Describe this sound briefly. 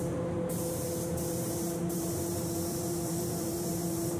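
Gravity-feed paint spray gun hissing as the first red base coat goes on, in passes broken by short gaps where the trigger is let off.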